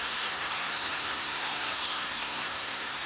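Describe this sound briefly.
OO gauge model train passing close by.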